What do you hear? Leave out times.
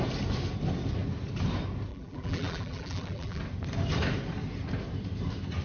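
Funicular car running on its rails: a steady low rumble with frequent knocks and rattles from the wooden car.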